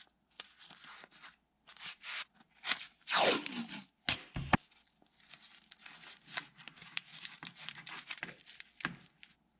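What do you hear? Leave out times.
Blue painter's tape being pulled off the roll in several screeching strips, each long pull falling in pitch, and torn off. In between, softer crinkling and rubbing as the strips are pressed and smoothed by hand.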